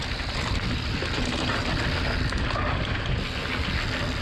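A mountain bike rolling fast downhill over a dirt and rock trail: wind rumble on the microphone and tyre noise, with scattered clicks and rattles from the bike over rough ground.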